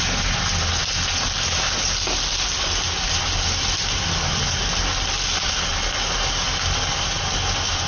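Keema paratha sizzling faintly on a hot tawa as oil is brushed over it with a silicone brush. A soft slap comes just after the start as the flipped paratha is laid back on the pan.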